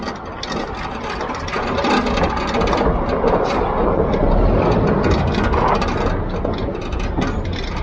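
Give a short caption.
Concrete mixer truck driving, heard from inside the cab: a steady low engine rumble with frequent knocks and rattles as the truck bounces along.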